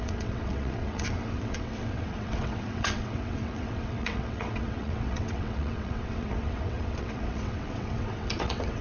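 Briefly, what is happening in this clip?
Scattered small clicks and rattles of hands working nylon zip ties and wiring.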